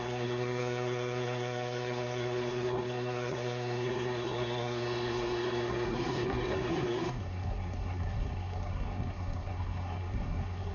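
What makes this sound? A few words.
excavator engine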